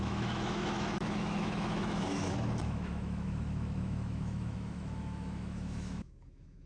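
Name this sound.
car engine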